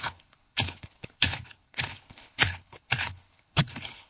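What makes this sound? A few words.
digging tool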